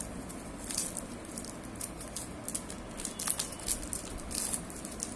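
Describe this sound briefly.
A thin plastic wrapper crinkling and crackling in quick, irregular bursts as fingers peel and crumple it.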